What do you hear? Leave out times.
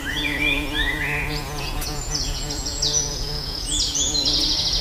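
Small birds chirping in recurring bursts of short high twitters.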